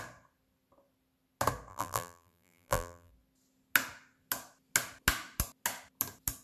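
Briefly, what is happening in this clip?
Magnetic construction set of 5x25 mm rod magnets and 10 mm steel balls clicking and clacking as lattice panels are snapped together into a cube. Dozens of sharp clicks come in irregular bursts, with a few short pauses.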